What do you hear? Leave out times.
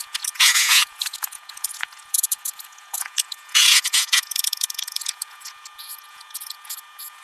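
DeoxIT contact cleaner sprayed from an aerosol can in several short hisses into the amplifier's slide switches, with clicks and rubbing as the selector knobs and linked switches are worked back and forth to spread the cleaner.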